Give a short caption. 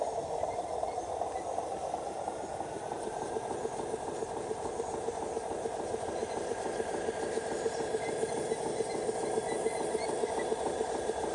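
Radio-controlled model truck's motor and drivetrain running steadily as it crawls over rough ground.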